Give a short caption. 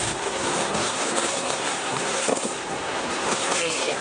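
Inside a moving passenger train carriage: a steady low rumble with rattling.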